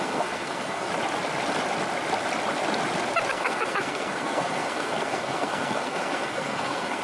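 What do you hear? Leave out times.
Steady rush of water.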